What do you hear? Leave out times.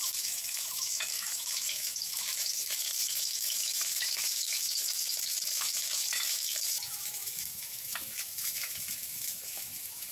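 Hilsa belly pieces sizzling in mustard oil in a wok, with sharp clicks and scrapes of a metal spatula as the fried pieces are lifted out.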